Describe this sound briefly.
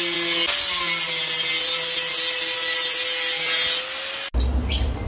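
Angle grinder with a cut-off disc cutting through steel flat bar.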